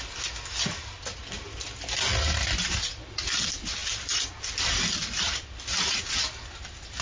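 Dry grapevine wreath forms being handled, faint rustling and crackling of the twigs, with a louder scrape about two seconds in and a sharp click near the end.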